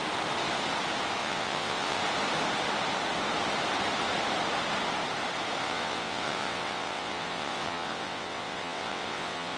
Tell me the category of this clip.
Soundscapes > Nature